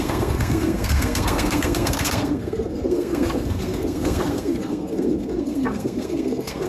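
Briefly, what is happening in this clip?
A loft full of racing pigeons cooing, many birds at once in a steady overlapping chorus, with a few short sharp sounds now and then.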